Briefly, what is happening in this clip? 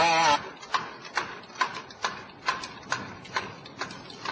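Boston Dynamics BigDog's two-stroke engine running with a loud buzz that wavers in pitch.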